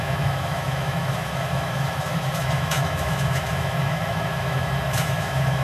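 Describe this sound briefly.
Lennox SLP98UHV variable-capacity gas furnace running on a call for heat.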